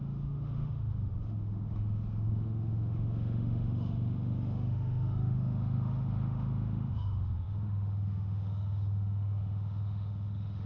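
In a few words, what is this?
engine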